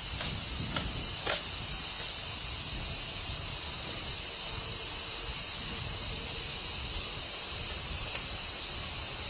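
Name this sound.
cicadas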